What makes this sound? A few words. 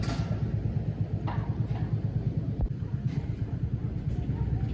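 engine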